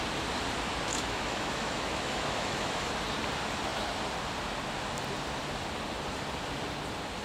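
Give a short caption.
A train rumbling past through the station, its roar slowly fading as it draws away, with a low hum early on and a few short high squeaks from the wheels.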